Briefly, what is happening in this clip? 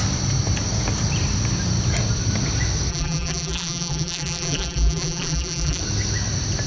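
Outdoor ambience: a steady high insect drone over a low rumble, with scattered small clicks and rustles.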